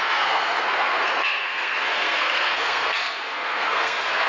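Steady mechanical din of an engine assembly line, with a sharp metallic clink just under one and a half seconds in and a few fainter clicks.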